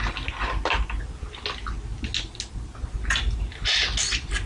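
Close-up eating sounds: chewing with short wet mouth smacks and sucks, scattered through, the loudest cluster about four seconds in.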